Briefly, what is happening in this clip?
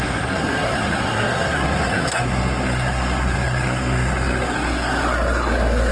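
Loader engine running steadily while it turns the drum of a Flip Screen S-45 rotary screening bucket, sifting dry soil.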